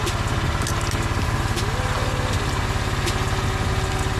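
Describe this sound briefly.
Generator engine running steadily behind the eating area, a constant low hum, with scattered light clicks over it.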